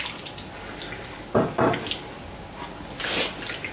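Wet strips of raw beef liver squelching and sliding as they are pushed by hand off a wooden cutting board into a ceramic plate. About one and a half seconds in there are two sharp knocks close together, the board striking the plate, with a soft wet rustle near the end.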